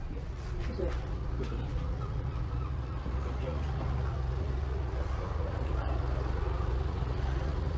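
Low, steady rumble of road traffic coming in through an open shop door, growing louder about halfway in, with faint voices murmuring in the background.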